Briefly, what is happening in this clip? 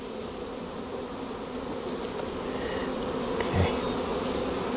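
Many honey bees buzzing around an opened hive.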